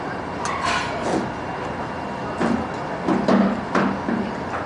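Metal spoon clinking and scraping in a stainless steel bowl of soup, with eating sounds, as a few short knocks over a steady background hum.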